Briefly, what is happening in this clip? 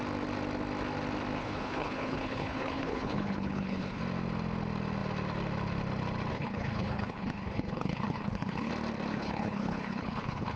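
Onboard sound of a caged racing kart's small single-cylinder engine, running at a steady high speed.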